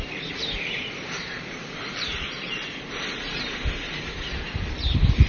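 Birds chirping in short, scattered calls over steady outdoor background noise, with a few low thumps near the end.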